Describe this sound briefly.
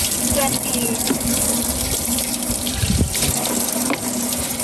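Outdoor water tap running in a steady stream and splashing onto the ground below, the splash breaking up as small fish are rinsed under it by hand.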